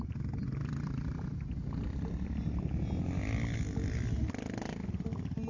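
Quad bike's single-cylinder engine running as it is ridden, its note rising and falling with the throttle and dipping briefly about four and a half seconds in.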